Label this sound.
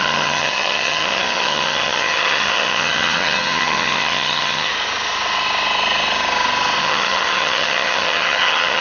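orbital polisher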